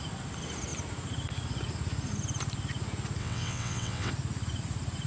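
Insects chirping in short, repeated trills over a low, rapid pulsing, with one sharp click about one and a half seconds in.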